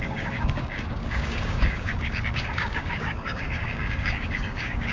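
A flock of mallard ducks quacking, many short calls overlapping continuously. There is a low rumble underneath, and two brief thumps in the first two seconds.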